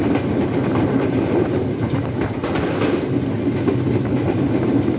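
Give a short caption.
Intercity passenger train running at speed, heard from aboard: a steady rumble of the carriage wheels on the rails.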